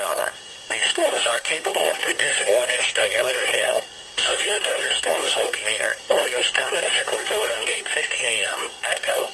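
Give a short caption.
Speech from a weather radio: a broadcast voice reading a severe thunderstorm warning, in phrases with short pauses.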